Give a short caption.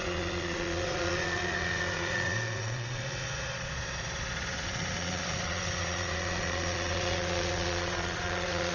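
Roban EC145 800-size scale RC helicopter in flight, its rotors and drive giving a steady whine and blade hum.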